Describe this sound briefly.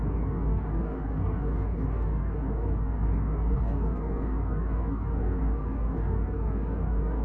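Steady in-flight cabin noise of an Airbus A321neo heard from a window seat beside the wing: a constant rush of jet engine and airflow over a deep rumble, with a few steady low hum tones.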